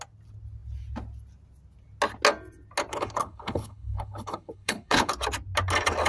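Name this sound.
wrench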